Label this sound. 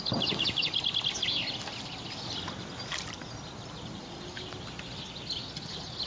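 bird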